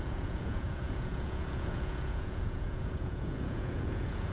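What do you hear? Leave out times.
Honda Super Cub C125's single-cylinder four-stroke engine and exhaust while riding.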